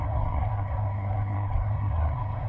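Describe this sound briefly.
Ural sidecar motorcycle's flat-twin engine running steadily at cruising speed, with wind and road noise. It is heard from a camera mounted on the sidecar's nose.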